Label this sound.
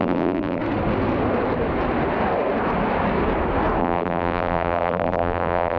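jet engine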